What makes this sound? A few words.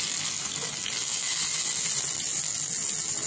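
deep frying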